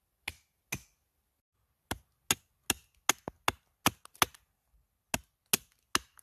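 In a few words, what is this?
hatchet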